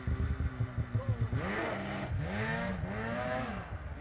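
Polaris race snowmobile engine revving hard as the sled launches up a steep hill climb. A low pulsing run gives way, about one and a half seconds in, to repeated rises and falls in pitch as the throttle is worked.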